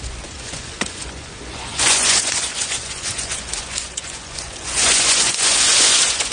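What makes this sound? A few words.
dry leaves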